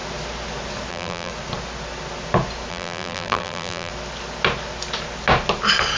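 Knife cutting through a hard block of homemade lye soap that is not superfatted, its blade knocking on the cutting board. There are a few sharp taps roughly a second apart, the loudest near the end, followed by a brief squeak.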